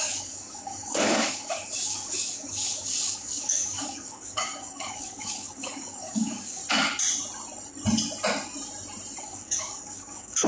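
Dough being rolled out with a rolling pin on a stainless steel worktable: scattered knocks, clicks and scrapes, with one louder knock a second or so in and a quick run of light clicks after it.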